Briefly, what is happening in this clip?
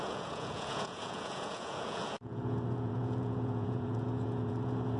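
Inside a 2006 Mustang's cabin.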